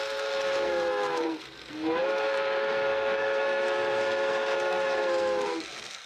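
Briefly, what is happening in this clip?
Steam train whistle sounding two long blasts.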